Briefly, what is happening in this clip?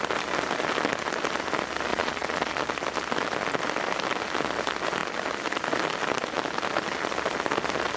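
Heavy downpour: a dense, steady hiss of rain pouring down and splashing on the enclosure's wet surfaces.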